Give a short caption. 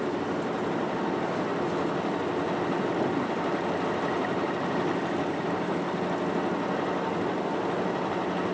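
Foundation drilling machinery working a steel pile casing: a loud, steady mechanical grinding and rumble.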